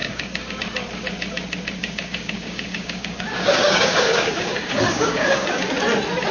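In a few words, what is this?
laughter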